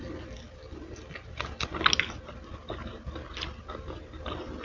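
A person chewing and biting meat off a barbecue chicken wing close to the microphone: quiet chewing with scattered small clicks, a few sharper ones about two seconds in.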